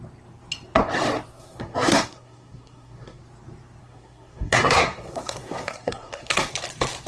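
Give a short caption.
Hands unwrapping and opening a sealed cardboard trading-card box, with scissors taken to the plastic shrink-wrap, the wrap crinkling, and the cardboard flaps and foil-wrapped packs being handled. It is a busy run of rustles, crinkles and light knocks.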